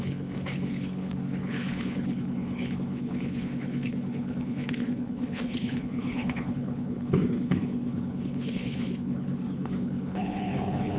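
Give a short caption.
Handling noise from a cut-out plywood lampshade being turned in the hands: faint scrapes, rustles and light clicks.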